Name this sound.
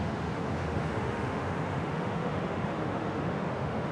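ocean waves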